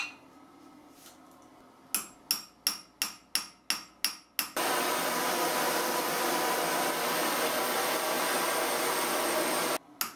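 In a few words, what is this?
hammer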